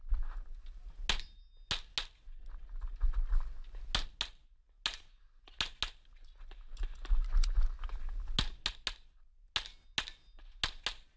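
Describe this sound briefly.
A shot timer's short beep sounds.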